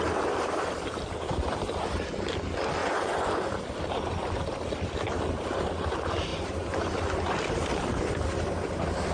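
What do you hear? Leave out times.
Skis sliding and scraping on packed snow.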